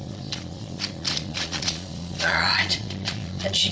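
Plastic 9x9x9 V-Cube puzzle being twisted in the hands, its layers giving a run of short clicks and scrapes, over a steady low hum.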